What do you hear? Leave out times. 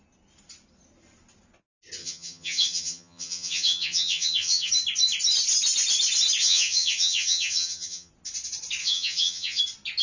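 Caged small songbirds chirping in long, fast runs of rapidly repeated high notes.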